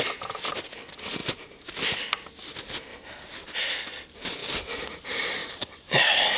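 A person breathing hard close to the microphone, one noisy breath after another at irregular intervals of about half a second to a second.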